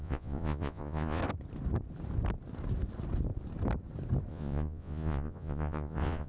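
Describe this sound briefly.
Racehorse galloping on turf, a continuous run of hoofbeats under heavy wind noise on the rider-mounted camera's microphone.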